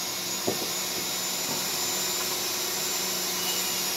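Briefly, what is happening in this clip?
Ridgid table saw running steadily while ripping a wooden board along the fence.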